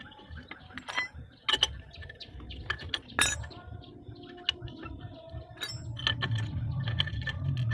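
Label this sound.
hand tools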